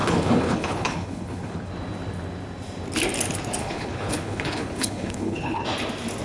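Metallic clinking and jangling, sharpest in a cluster about three seconds in, over a steady low hum, with a brief high tone near the end.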